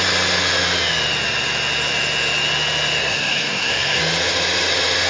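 35-year-old electric meat slicer running, its spinning blade cutting thin slices from a cooked eye of round roast: a steady motor hum, with a higher whine about one to three seconds in.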